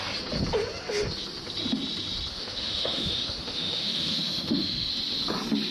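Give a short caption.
Lely robotic milker attaching its teat cups: the milking vacuum hisses steadily under scattered clicks and knocks from the arm and cups.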